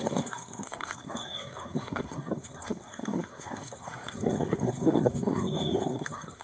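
Footsteps crunching on a thin layer of snow over pavement, dense and louder at the start and again from about four to five and a half seconds in.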